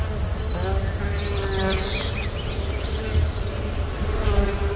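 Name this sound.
bee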